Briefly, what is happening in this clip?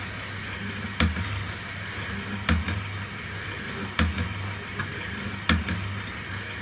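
Destination roll-sign unit from a Seibu 2000 series train winding its film.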